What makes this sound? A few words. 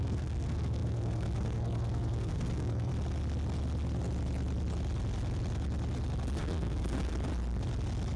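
motorcycle engine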